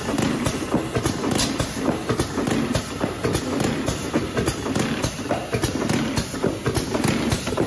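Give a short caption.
Automatic hot melt labeling machine running, its conveyor carrying plastic bottles, with a dense, irregular clatter of clicks and knocks over a steady mechanical hum.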